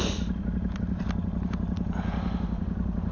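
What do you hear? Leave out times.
ATV engine running as the quad drives through snow.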